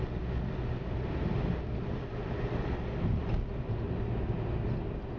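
Steady low rumble of a moving vehicle's engine and road noise, with no clear breaks or single events.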